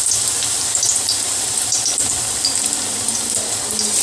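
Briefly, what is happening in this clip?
Besan-battered bread fingers deep-frying in hot oil in a kadhai.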